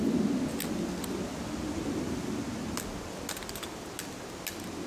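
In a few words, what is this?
dry wood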